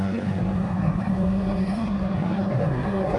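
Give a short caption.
Helicopter flying overhead, its rotor and engine running in a steady drone.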